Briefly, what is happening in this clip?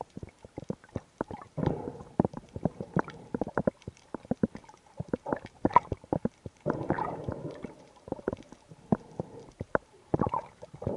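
Muffled underwater sound through an action camera's waterproof housing.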